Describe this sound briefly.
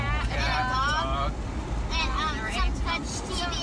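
Low, steady engine and road drone of a moving car, heard from inside the cabin.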